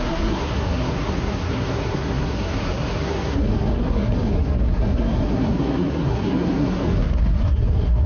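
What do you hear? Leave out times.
Hurricane-force eyewall wind and driving rain, a loud continuous rush of noise with heavy wind buffeting on the microphone.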